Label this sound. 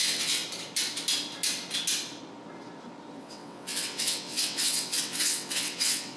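ratchet strap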